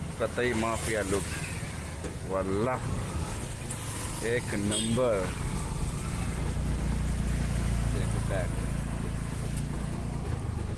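A small motorcycle engine running steadily at low speed, with a heavier low rumble building from about six seconds in as the bike moves off along the street.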